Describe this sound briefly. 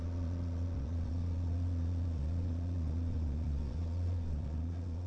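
Diesel engine of a John Deere excavator running steadily, heard from inside the cab as the boom and bucket are worked.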